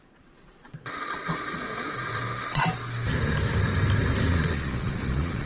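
A benchtop milling machine switched on with a loud click about halfway through, then its motor running with a steady low hum.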